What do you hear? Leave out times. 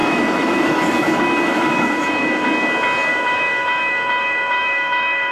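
Amtrak passenger train passing a grade crossing. The horn's last blast drops in pitch as the locomotive goes by.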